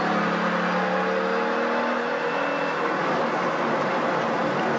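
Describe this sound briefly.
A 2018 BMW M2's turbocharged inline-six running hard on track, heard from inside the cabin. Its pitch climbs in repeated runs and steps down between them as it changes gear.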